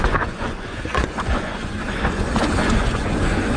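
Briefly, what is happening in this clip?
Mountain bike riding down a dirt singletrack: tyres rolling over the trail, with scattered clicks and knocks from the bike rattling over bumps, and wind on the microphone.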